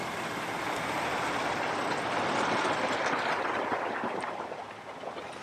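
Tractor-trailer truck driving past. Its noise builds to a peak about three seconds in, then fades as it pulls away.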